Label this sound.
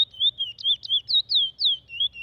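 bullfinch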